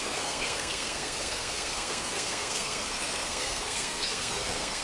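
Heavy rain pouring down steadily, an even hiss of downpour with no breaks or thunder.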